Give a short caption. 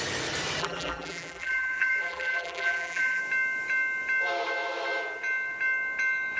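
A train's air horn blows the grade-crossing signal, two long blasts, a short one and a long one, while a level-crossing bell rings steadily.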